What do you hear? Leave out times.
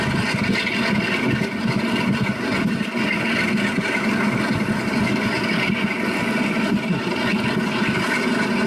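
Diesel locomotive 45060 'Sherwood Forester', a Class 45 'Peak', running steadily while hauling its train, with wind and irregular clicks from the wheels and track, heard played back through laptop speakers.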